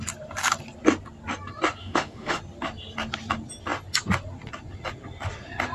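Close-miked eating: chewing with mouth clicks and lip smacks, an irregular run of short clicks about two or three a second.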